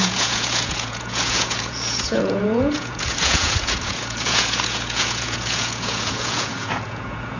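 Clear plastic bag crinkling and rustling in irregular bursts as a microphone shock mount with pop filter is pulled out of it.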